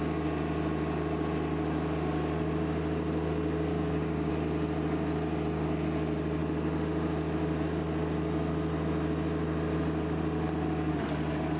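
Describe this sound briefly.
John Deere 2210 compact tractor's three-cylinder diesel running steadily under load, driving a front-mounted snowblower that is throwing snow.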